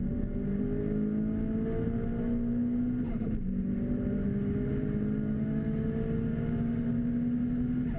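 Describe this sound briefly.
Car engine heard from inside the cabin under hard acceleration on a race track.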